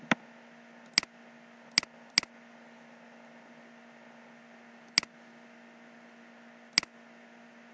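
Computer mouse buttons clicking about eight times at uneven intervals, each a single sharp click, over a faint steady hum and hiss.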